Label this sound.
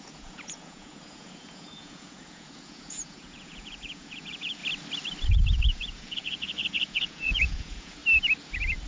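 baby birds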